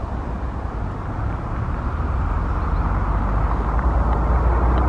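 A vehicle approaching, its steady noise and low rumble growing louder.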